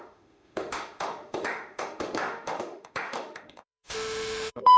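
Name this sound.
clapping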